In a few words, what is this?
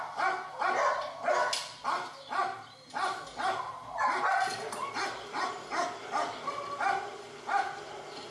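dog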